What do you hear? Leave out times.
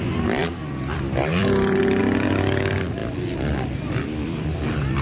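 Motocross dirt bike engines revving hard and dropping off over and over as riders take a jump, the pitch sweeping up and down.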